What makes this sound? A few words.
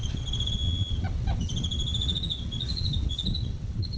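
animal call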